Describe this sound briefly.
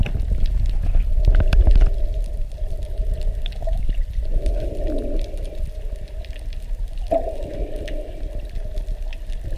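Water heard underwater, muffled by a camera housing just below the surface.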